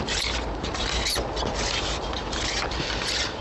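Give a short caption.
Close, crisp rustling broken by many sharp, uneven clicks, from stiff waterside grass and reeds brushing close to the microphone.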